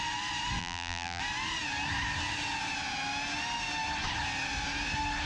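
Cinelog 35 cinewhoop's four ducted motors and propellers whining, several tones rising and falling together with the throttle.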